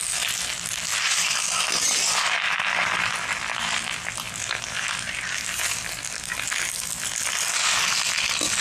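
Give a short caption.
Noodles being tossed and stirred in a hot iron wok, sizzling as they fry, with the metal ladle scraping the pan and a few sharp knocks against it.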